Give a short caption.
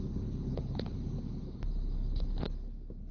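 Low, steady rumble of a car running, heard from inside the cabin, with a few sharp clicks.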